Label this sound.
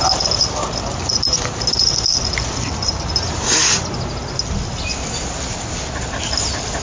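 insects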